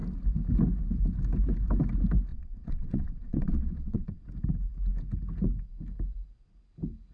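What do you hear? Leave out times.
Two short knocks.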